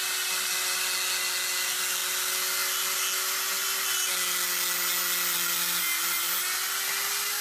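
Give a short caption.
Straight die grinder with a grinding stone running inside a port of a cast-iron classic Mini A-series cylinder head, porting and smoothing the casting.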